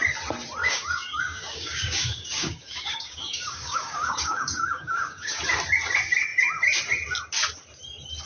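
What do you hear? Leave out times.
Birds calling: repeated short chirps.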